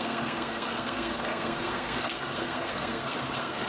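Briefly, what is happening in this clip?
An LG top-loading washing machine filling, with water gushing steadily into the drum and splashing onto a load of leafy vegetables.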